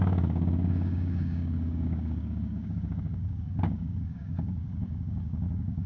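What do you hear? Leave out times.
Harley-Davidson Dyna Low Rider S's air-cooled V-twin engine running at low speed, a steady deep rumble that swells with the throttle a few times. A few brief sharp clicks cut through it.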